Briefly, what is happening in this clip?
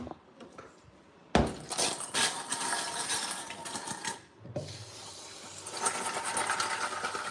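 Ice cubes clattering into a stainless steel bowl.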